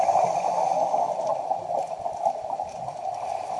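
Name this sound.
diver bubbles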